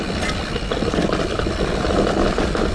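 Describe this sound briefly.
Santa Cruz Heckler mountain bike descending a dry dirt singletrack: continuous tyre noise on the dirt with the bike's frame and chain rattling, and scattered small knocks over bumps.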